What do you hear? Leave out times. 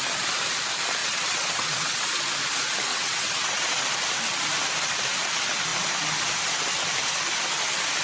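Steady rain falling and pattering on a plastic tarp shelter: an even, unbroken hiss.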